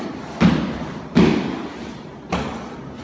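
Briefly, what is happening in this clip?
Heavy footsteps on a freshly laid ProFlex membrane over a concrete floor.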